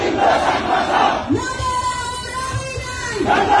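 Large crowd of marchers shouting slogans together in rhythmic bursts. About one and a half seconds in, the shouting gives way to one long held call, and the crowd shouting returns near the end.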